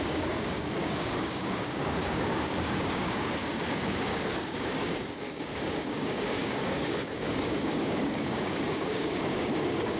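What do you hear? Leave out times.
Freight cars (boxcars and covered hoppers) rolling past at close range: steel wheels clicking over rail joints, with a high wheel squeal that comes and goes.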